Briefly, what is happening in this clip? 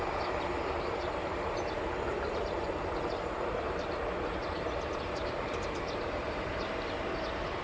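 Bombardier CRJ1000's two rear-mounted GE CF34 turbofans running at low taxi power: a steady, unchanging jet rumble and hiss.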